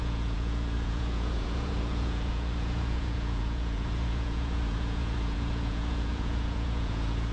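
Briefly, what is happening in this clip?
Piper PA-28 Archer's four-cylinder engine and propeller running steadily, heard as a constant drone inside the cabin.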